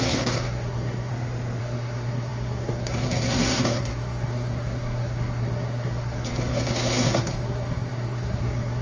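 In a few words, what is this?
sewing machine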